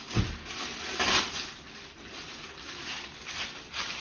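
Clear plastic bag crinkling and rustling in uneven swishes as a heavy wrapped statue part is handled and lifted out of a cardboard box, with a dull knock about half a second in.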